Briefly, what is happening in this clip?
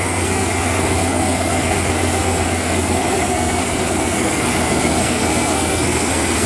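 Antonov An-2's nine-cylinder Shvetsov ASh-62 radial engine idling steadily with its four-blade propeller turning, a deep even throb.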